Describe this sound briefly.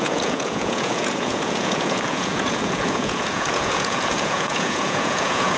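Dog sled runners sliding over a snow trail: a steady hissing rush of snow noise with a few faint clicks.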